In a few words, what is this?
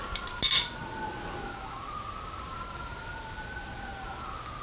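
lathe tool post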